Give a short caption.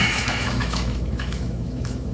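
Plastic shrink-wrap being picked at and peeled off a trading card box.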